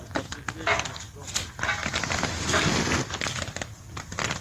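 Olive tree leaves and twigs rustling close by, in uneven short crackles.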